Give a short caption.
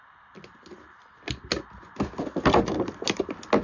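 Stiff clear plastic packaging tray clicking, crackling and knocking as a small plastic toy house is worked loose and lifted out of it.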